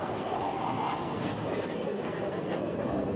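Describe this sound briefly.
A loud airplane flying low overhead.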